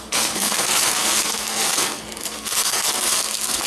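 Thin plastic packing sleeve rustling and crinkling as it is pulled open around a new laptop, in two bouts with a short lull around the middle.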